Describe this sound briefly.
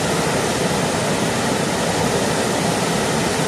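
Low waterfall pouring into its plunge pool: a steady, unbroken rush of falling water.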